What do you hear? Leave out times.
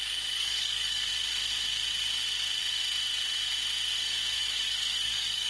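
Align T-Rex 700E electric RC helicopter running steadily on the ground, heard from a camera on its own frame. The rotor turns at a constant speed with a steady high-pitched whine from the electric drive.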